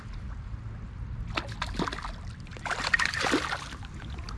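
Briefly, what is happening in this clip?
River water splashing and sloshing close by.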